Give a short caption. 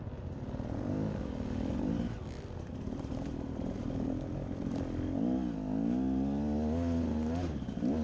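Enduro dirt bike engine revving up and down continually under throttle on a steep off-road slope, heard from the rider's helmet camera.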